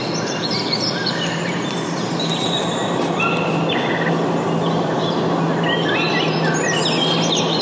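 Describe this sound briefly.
Many birds chirping and calling together in quick, overlapping bursts over a steady background hiss and a low hum.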